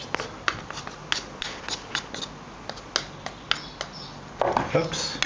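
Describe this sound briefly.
Utensil clicking and scraping against a glazed ceramic bowl as bow-tie pasta is tossed with pesto, giving irregular sharp clicks throughout.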